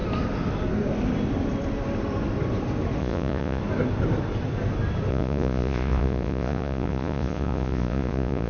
Khimki Sheremetyevo airport, Russia - Sheremetyevo airport part 2
Continuation of the recording.
Moskovskaya oblast, Russia, 15 September 2018